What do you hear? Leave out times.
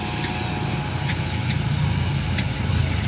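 Thin, distant whine of a small electric RC plane's 2208 1000kv brushless motor and propeller, gliding up and down in pitch as it flies and throttles.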